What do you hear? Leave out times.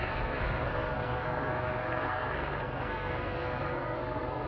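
Parked military helicopter with its turbine engines running on the ground: a steady whine under a rough low rumble, swelling and easing a few times.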